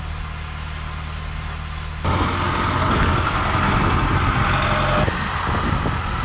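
A motor vehicle's engine running with a steady low hum. About two seconds in, a louder rushing noise joins it for about three seconds, then falls away.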